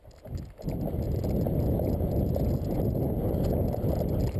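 Loud, rough rumble of wind and handling noise on a body-worn action camera's microphone as the wearer runs, starting about half a second in.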